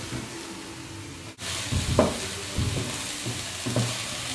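Diced onion and garlic sizzling as they soften in hot olive oil in a frying pan, stirred with a wooden spatula that scrapes the pan a couple of times. The sizzle drops out for an instant about one and a half seconds in, then comes back louder.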